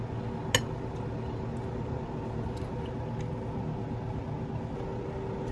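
Steady background hum with a few faint steady tones, and one sharp click a little under half a second in.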